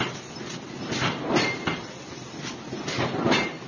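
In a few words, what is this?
forging hammer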